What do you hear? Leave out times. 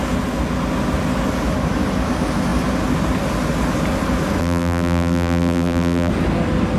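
Work train's diesel engine running steadily with a low hum.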